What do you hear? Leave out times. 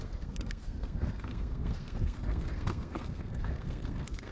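Giant Reign 29-inch enduro mountain bike being ridden over a rocky trail: continuous tyre noise on rock and dirt with scattered clicks and rattles from the bike over bumps, under a steady low rumble.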